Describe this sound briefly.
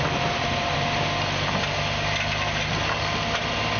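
Tracked brick-laying machine running steadily with a constant whine, with scattered clacks of clay paving bricks knocking together.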